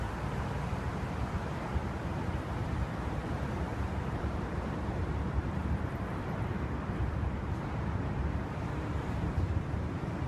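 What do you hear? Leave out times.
City street traffic rumbling steadily beneath an elevated freeway.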